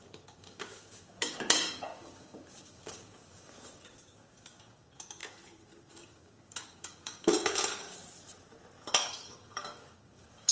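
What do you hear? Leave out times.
Irregular metal clinks and clanks of wrenches, connecting-rod caps and pistons being worked loose, lifted out and set down on a Datsun L24 inline-six engine block, with a few sharper, louder knocks among them.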